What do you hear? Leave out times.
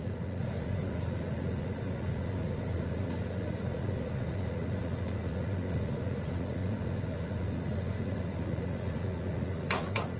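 Steady low mechanical hum with hiss from a running kitchen appliance.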